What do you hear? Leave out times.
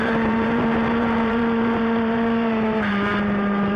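The electric motor and propeller of an Art-Tech Wild Hawk RC plane whining at a steady pitch, picked up by the onboard camera with loud wind rush.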